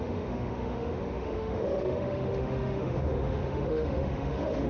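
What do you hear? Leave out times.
JR 201 series electric train heard from inside the car: a steady low rumble with a faint motor hum that shifts slightly in pitch.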